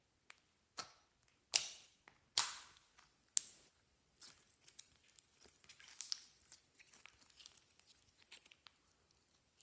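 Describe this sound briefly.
Hands squeezing, poking and stretching clear slime mixed with green eyeshadow: irregular squishy pops and crackles, some sharp and loud.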